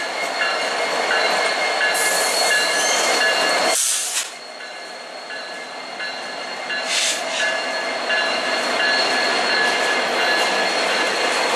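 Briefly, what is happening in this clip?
CN diesel freight locomotive passing close by.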